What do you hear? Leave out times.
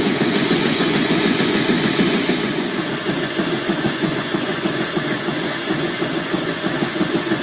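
FDM 3D printer running a print.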